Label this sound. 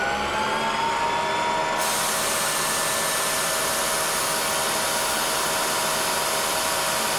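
milling machine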